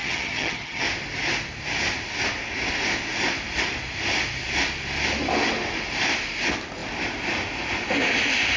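Pyrorauch XL800 smoke generator hissing as it pushes out a dense cloud of smoke, pulsing in quick puffs a few times a second, with one sharper pop about six and a half seconds in. The hiss grows louder about eight seconds in.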